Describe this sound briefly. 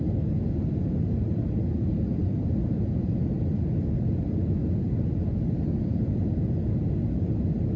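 Steady low rumble of a Boeing 737-800 in flight, its CFM56-7B engines and airflow heard inside the passenger cabin.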